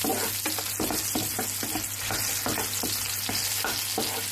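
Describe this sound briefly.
Chopped garlic and sliced red onion sizzling in hot vegetable oil in a nonstick pan, while a wooden spatula stirs them with irregular scrapes and taps against the pan.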